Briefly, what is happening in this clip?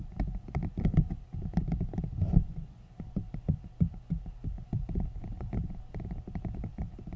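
Spiky green silicone sleeve squeezed and rubbed directly over a foam-covered microphone.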